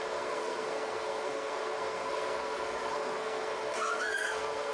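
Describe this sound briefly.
Stick welding tack welds on a steel-tube frame.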